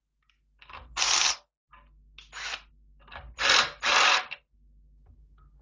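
Cordless drill with a step drill bit cutting into a flat steel bar, in about five short bursts, some in close pairs, with a faint low hum between them.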